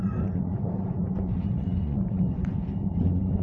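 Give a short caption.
Ride noise of a moving tram heard from inside the passenger cabin: a steady rumble with a low hum.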